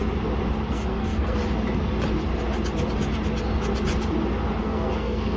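Wooden graphite pencil scratching on drawing paper in short quick strokes, coming in bursts, over a faint steady low hum.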